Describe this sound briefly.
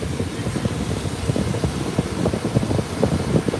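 Wind buffeting a phone's microphone in an uneven low rumble, over the wash of ocean surf breaking on the shore.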